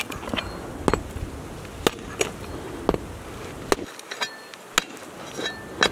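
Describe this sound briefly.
Hatchet chopping through a lamb rib rack into a wooden chopping stump.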